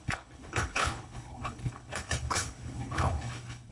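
Snap clips of an HP Pavilion x360 laptop's bottom case clicking as a nylon pry tool is worked along the tight-fitting seam to pop the case apart. It is a string of sharp, irregular clicks, the loudest about a second in.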